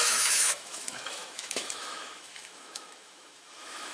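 A brief rustling burst, then a few faint clicks and near quiet: handling noise from a handheld camera being moved.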